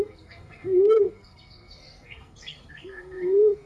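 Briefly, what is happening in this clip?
Fruit dove (punai walik) cooing.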